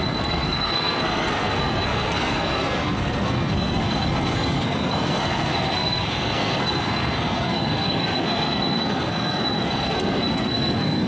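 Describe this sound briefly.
Jet airliner's turbofan engines running steadily: a loud, even roar with a thin high whine.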